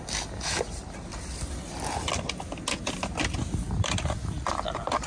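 Plastic rice seedling trays clattering as they are handled and set down on the transplanter, a run of sharp clicks and taps over a low rumble, busiest in the second half.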